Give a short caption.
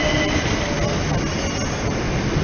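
Southeastern Class 375 Electrostar electric multiple unit moving along a station platform: a steady rumble of wheels on rail.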